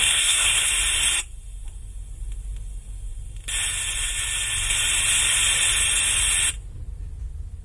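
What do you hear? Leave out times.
Loud static hiss from a small loudspeaker driven by a Bluetooth audio module, cutting out and back in abruptly several times, with a short final burst.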